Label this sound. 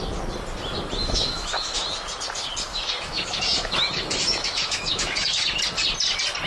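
bird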